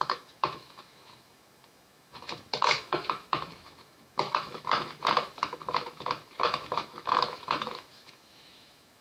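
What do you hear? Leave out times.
Metal spoon clinking and scraping against a glazed bowl while stirring a thick glue-based slime mixture, in short irregular bursts of taps with pauses between.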